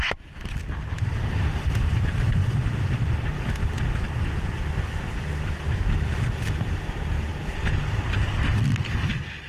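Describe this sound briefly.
Boat engine running at cruising speed, a steady low drone, with wind buffeting the microphone and the hiss of water rushing along the hull and wake.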